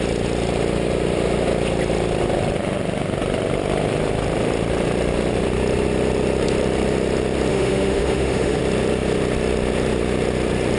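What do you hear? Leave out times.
Go-kart engine running under way, heard from the driver's seat, its pitch rising and falling as the throttle opens and closes through the corners, over a steady rush of noise.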